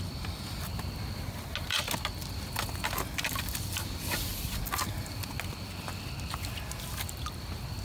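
Scattered clicks and knocks, the sharpest about two seconds in, over a steady low rumble, from stepping and handling the camera among wet rocks in a shallow pond. A faint steady high whine sits underneath.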